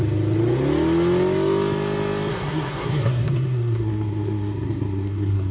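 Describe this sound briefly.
Honda CB750 K4's air-cooled inline four running steadily.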